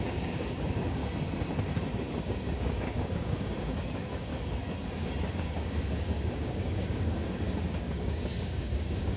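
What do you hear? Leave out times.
Freight cars of a mixed manifest train, tank cars and covered hoppers, rolling past close by: a steady, loud rumble of steel wheels on the rails.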